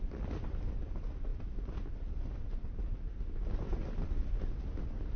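Strong wind buffeting an ice fishing shack, a loud, unsteady low rumble, with a few brief rustles of the shack's fabric.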